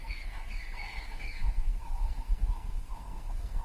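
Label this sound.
bird, car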